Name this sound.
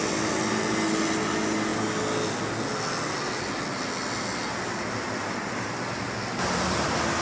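traffic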